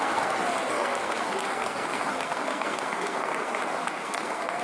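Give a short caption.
Crowd applauding, a dense patter of many hands clapping, with a voice or two calling out faintly over it.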